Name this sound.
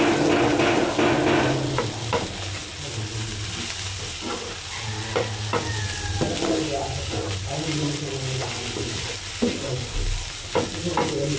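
frying pan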